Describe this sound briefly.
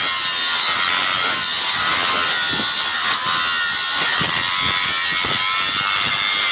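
Handheld angle grinder with an abrasive disc grinding excess weld metal off a steel railway switch tongue rail: a steady, high whine that wavers as the disc is pressed into the rail.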